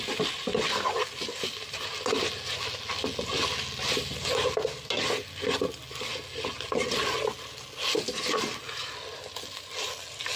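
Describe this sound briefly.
A metal ladle scraping and clattering against an aluminium pot in quick repeated strokes as chicken pieces are stir-fried in curry paste, with a steady frying sizzle underneath.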